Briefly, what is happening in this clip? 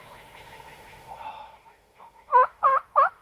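Turkey yelping.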